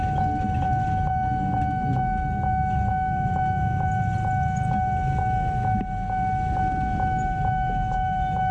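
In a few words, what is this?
crossing bell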